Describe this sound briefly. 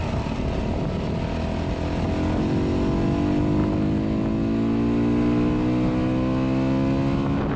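125cc motorcycle engine running under way, over a steady rush of wind across the camera microphone and road noise.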